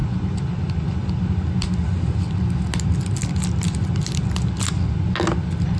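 Plastic toy packaging being worked open by hand: scattered faint clicks and crinkles, with one louder click about five seconds in. A steady low hum runs underneath.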